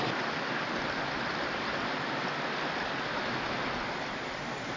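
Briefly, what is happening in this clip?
River water rushing, a steady noise without any tone.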